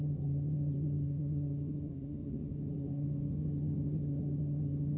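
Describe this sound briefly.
Lawnmower engine running steadily out in the yard, heard muffled as a low drone.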